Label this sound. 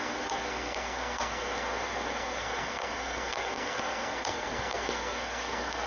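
slime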